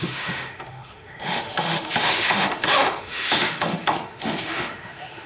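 Electric drill driving screws through the steel arm of a hydraulic bed-lift fitting into the wooden bed frame, in several short rasping bursts with a few clicks.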